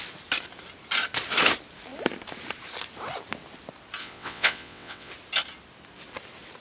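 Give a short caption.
Long-handled shovel digging into soil that is half stone: irregular crunching scrapes and knocks of the blade, with a few sharper strikes.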